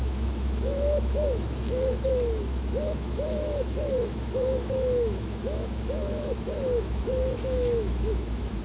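A bird cooing: a run of about fourteen low, hollow notes over some seven seconds, many of them falling away at the end.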